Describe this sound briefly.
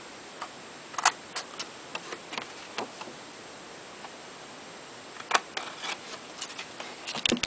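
Scissors snipping through an index card.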